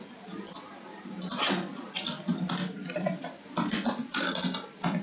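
Typing on a computer keyboard: faint, irregular keystrokes that come in quick clusters from about one and a half seconds in.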